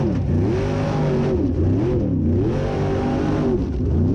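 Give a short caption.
Formula Offroad buggy's engine revving hard under load on a steep dirt hill climb, its pitch surging up and down again and again, with a few sharp knocks.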